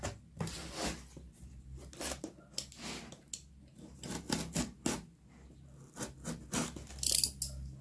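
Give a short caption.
A cardboard box being handled and its packing tape cut and torn off: scattered rustles, taps and scrapes.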